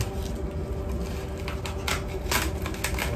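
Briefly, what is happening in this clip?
Scissors cutting into the paper and packing-tape wrapping of a small parcel: a run of irregular sharp snips and clicks with paper crinkling.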